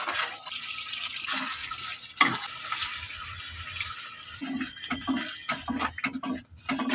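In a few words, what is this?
frying pan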